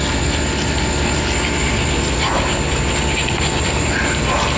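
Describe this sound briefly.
Steady chorus of insects in the background.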